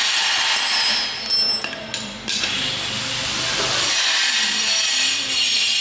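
A loud rasping, scraping noise that dips in the middle, with a few sharp clicks between about one and a half and two and a half seconds in.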